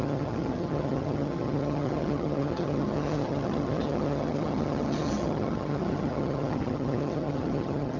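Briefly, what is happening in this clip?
Tobu 20050 series electric commuter train running slowly alongside a station platform, heard from inside the front car: a steady rumble of motors and wheels on the rails with a few faint light ticks.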